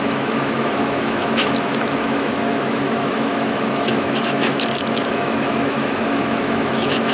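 Kitchen knife slicing through braised pork chashu on a wooden cutting board: clusters of short, wet cutting clicks about a second in, around four seconds in and near the end, over a steady mechanical hum.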